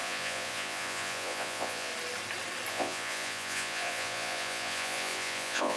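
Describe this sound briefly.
Marinated chicken pieces sizzling in oil in a non-stick frying pan.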